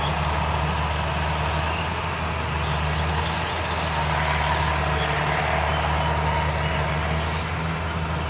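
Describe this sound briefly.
Rice combine harvester running steadily as it cuts the paddy: an even, low engine drone with machinery noise over it that never stops or changes much.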